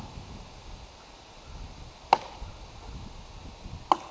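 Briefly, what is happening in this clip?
Axe chopping into the trunk of a large standing tree.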